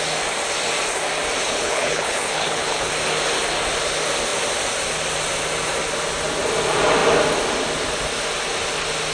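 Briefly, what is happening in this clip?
Electric pressure washer's high-pressure water jet spraying steadily against vinyl siding, rinsing off degreaser, with a faint steady motor hum underneath.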